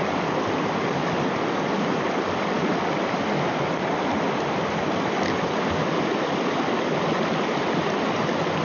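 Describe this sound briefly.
Fast, shallow mountain river rushing over rocks in small rapids: a steady rush of water.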